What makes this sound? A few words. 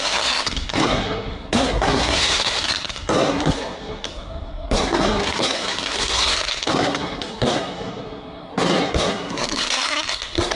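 firework cake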